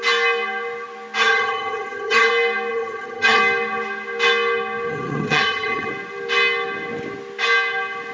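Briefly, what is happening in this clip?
Church bell ringing.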